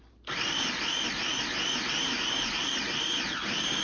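Small electric food processor switched on about half a second in and running, chopping onions, garlic chives, chilies and thyme into a chunky paste. Its whine rises and falls about three times a second as the mixture tumbles, with a brief dip shortly before the end.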